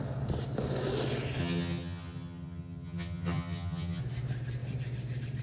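Hands rubbing together in quick back-and-forth strokes, palms slick with grease. Before that come a few sharp clicks.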